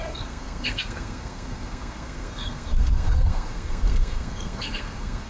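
Small birds chirping in short clusters of high calls several times. About two and a half seconds in, a low rumble on the microphone, the loudest sound here, lasts about a second.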